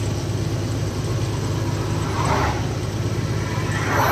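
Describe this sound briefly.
Ashok Leyland goods truck's diesel engine running steadily on the road, with a low steady hum.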